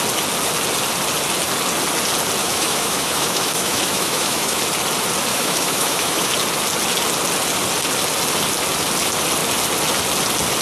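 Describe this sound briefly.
Steady sizzling hiss of a spiced vinegar sauce (oil, ginger, garlic, red chillies) cooking in a frying pan.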